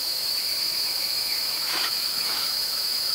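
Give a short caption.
Steady high-pitched drone of an insect chorus in woodland.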